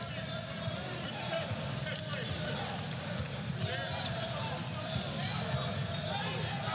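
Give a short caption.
Basketball arena sound during live play: a ball dribbled on the hardwood court, sneaker squeaks and a steady crowd murmur.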